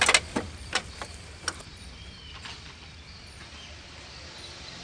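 A few light clicks and knocks of objects being handled, clustered in the first two seconds, then only a low steady hum of room tone.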